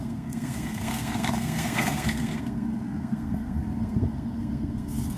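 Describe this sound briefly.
Wacker Neuson ET65 mini excavator's diesel engine running steadily, driving a hydraulic forestry mulcher whose spinning rotor shreds shrubs and branches in loud spells.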